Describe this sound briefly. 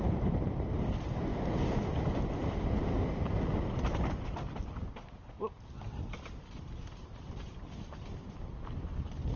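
Wind buffeting a helmet-mounted camera's microphone and tyres rumbling over a dirt trail as a mountain bike descends at speed.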